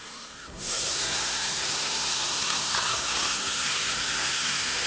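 Freshly opened Coke fizzing, a steady hiss of carbonation bubbles that starts about a second in.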